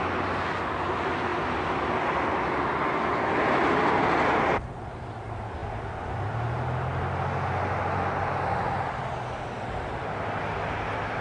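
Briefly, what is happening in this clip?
Road traffic.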